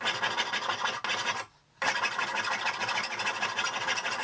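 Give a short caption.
Steady abrasive scratching of the steel hammer head as it is sanded, broken several times by short silent breaks.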